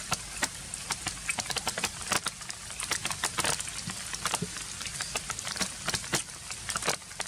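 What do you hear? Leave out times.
Close-up eating sounds of a man chewing steamed climbing perch: many irregular sharp clicks and smacks of chewing, over a steady low background noise.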